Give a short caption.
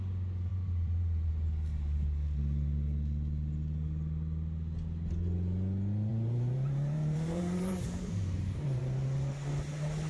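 BMW B48 turbocharged 2.0-litre four-cylinder in a heavily tuned 330e, running on wastegate spring pressure, heard from inside the cabin. It runs steadily.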